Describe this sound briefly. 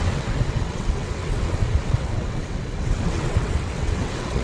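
Small waves washing onto a sandy beach, a steady rush with a few louder washes, while wind buffets the microphone with a low rumble.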